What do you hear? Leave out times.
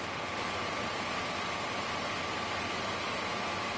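Bell 427 helicopter in flight, heard inside the cabin: its twin turboshaft engines and rotor system give a loud, steady rush with a constant high whine running through it.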